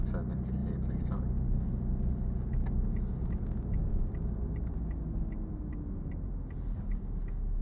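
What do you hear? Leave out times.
Car engine heard from inside the cabin: idling steadily while stopped.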